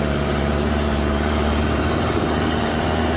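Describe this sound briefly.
Off-road 4x4 SUV's engine running at a steady low speed as it crawls over rough ground, an even, unchanging drone.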